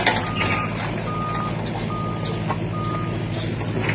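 Engine of a heavy earth-moving machine running steadily while its reversing alarm beeps four times at an even pace; a sharp knock sounds just after the start.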